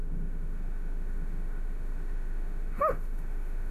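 A steady low hum of room tone, then a woman's short exclamation, "huh," about three seconds in.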